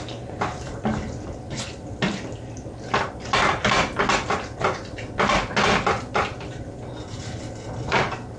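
Silicone spatula stirring and scraping minced raw beef around a nonstick skillet as it is lightly warmed: a series of soft, irregular scrapes and taps, with a few louder strokes about three and a half and five and a half seconds in.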